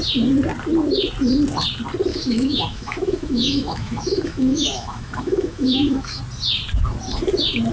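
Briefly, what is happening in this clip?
Domestic pigeons cooing, with wing flaps and splashes as they bathe in basins of water.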